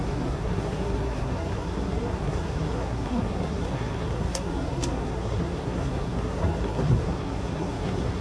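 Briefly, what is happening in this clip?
Steady low vehicle engine rumble heard from inside a car's cabin.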